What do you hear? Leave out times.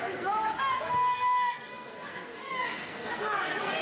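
Many voices shouting and calling at once, as spectators and coaches yell during a wrestling bout.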